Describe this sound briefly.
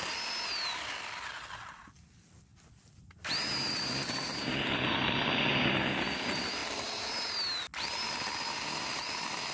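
Ryobi One+ 18-volt cordless chainsaw with a 10-inch bar running in long bursts, its electric motor giving a steady high whine that sags a little as the chain bites into crab apple wood. The whine winds down in pitch each time the trigger is let go, several times over.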